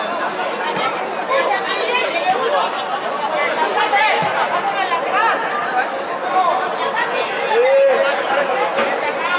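Several voices of players and onlookers calling out and chatting at once across an open football pitch, with a brief high whistle blast right at the start.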